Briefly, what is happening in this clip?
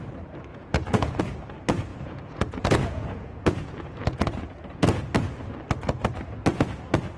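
Aerial firework shells bursting in rapid, irregular succession.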